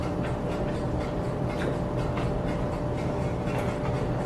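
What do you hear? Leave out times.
A person drinking an iced drink from a glass mug: a few faint, scattered clicks and gulping sounds over a steady low room hum.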